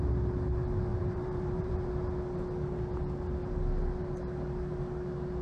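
Interior of a Siemens S70 streetcar slowing into a stop. A low rumble from the running gear eases as the car slows, under a steady hum.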